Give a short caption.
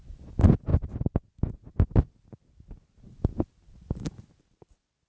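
Irregular series of thumps, knocks and rubs from a phone being handled, its microphone knocked by fingers and clothing.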